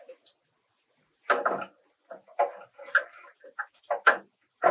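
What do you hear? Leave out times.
Irregular handling noises.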